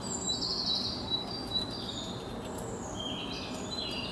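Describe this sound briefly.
Small songbirds chirping and singing throughout, including quick runs of rapidly repeated high notes, over a steady low background hum.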